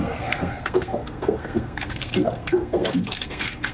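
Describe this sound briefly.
A plastic pick scraping and picking crusted marine growth off the paddlewheel of an Airmar tri-sensor, a boat's speed-through-water transducer, in quick scratchy clicks. The fouling is what has jammed the speed wheel.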